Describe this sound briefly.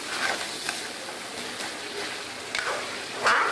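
Mutton curry frying and sizzling in a steel wok after yogurt and mint-coriander chutney are added, while a metal spoon stirs it and scrapes against the pan in short strokes.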